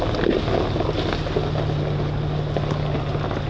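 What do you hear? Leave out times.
Off-road vehicle's engine running steadily at low speed as it crawls a rough dirt trail, with scattered knocks and rattles from the vehicle jolting over the bumps.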